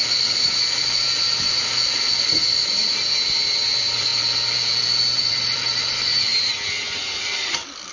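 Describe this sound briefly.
Handheld angle grinder cutting a metal bar.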